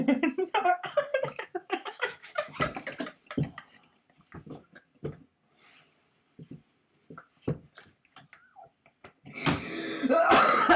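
Two people laughing uncontrollably. Choppy, breathless bursts of laughter at first, a quieter stretch of short gasps and snorts in the middle, and a loud burst of laughter about nine and a half seconds in.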